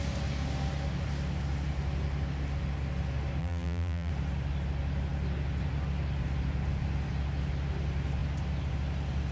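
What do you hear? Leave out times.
2011 Orion VII third-generation diesel transit bus idling at a stop, a steady low engine drone.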